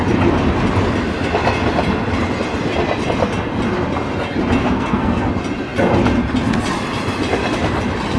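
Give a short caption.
Double-stack intermodal container freight train passing at close range: the steady running noise of its wheels and cars going by.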